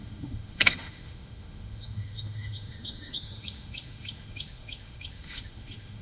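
A songbird singing a run of short repeated chirping notes, about three to four a second, for some four seconds. Before it come two sharp clicks, the louder about half a second in.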